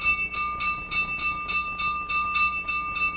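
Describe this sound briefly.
Altar bell rung continuously during the blessing with the monstrance at Benediction, a steady high ringing of rapid, even strokes that marks the blessing with the Blessed Sacrament.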